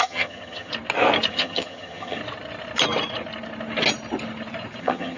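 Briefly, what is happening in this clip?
Metal spoon clinking a few times against a glass serving bowl and plates as beans are dished out.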